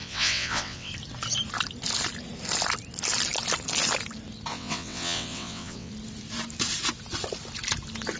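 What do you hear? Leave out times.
Hands working through wet mud and shallow muddy water: squelching, sloshing and trickling.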